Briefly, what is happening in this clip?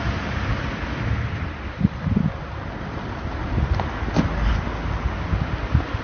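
Steady outdoor street noise on a phone microphone, with a few short knocks and thumps from feet stepping and landing on railings and stone.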